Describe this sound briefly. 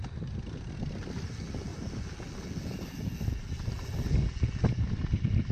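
Wind buffeting the microphone of a camera on a moving cyclocross bike, over the rumble of tyres rolling on a dirt trail, with occasional knocks as the bike goes over bumps.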